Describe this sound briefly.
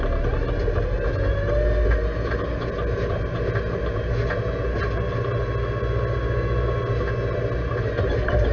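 Deutz-Fahr 5100G tractor engine running steadily, heard from inside the cab, while pulling a forage trailer.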